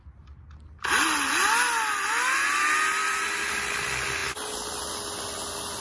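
Craftsman 12-amp corded electric chainsaw starting up suddenly about half a second in. Its electric motor and chain whine dips and recovers in pitch as the chain bites into a tree limb, then runs steadily through the cut.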